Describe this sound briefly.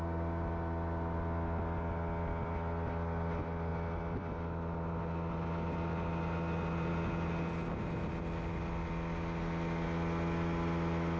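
Boat motor running steadily under way, an even engine drone with many overtones.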